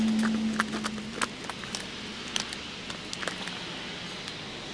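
Irregular clicks, knocks and scrapes of boots and hands on bark as a man climbs a tree, with a steady low hum underneath that stops about a second in.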